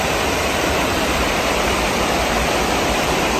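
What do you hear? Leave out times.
Steady rush of a fast-flowing creek and waterfall.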